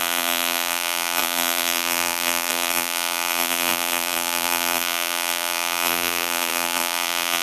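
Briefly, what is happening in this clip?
BUCKTOOL 4-inch direct-drive belt sander running steadily while the face of an edge-grain hardwood cutting board is sanded on its 240-grit belt.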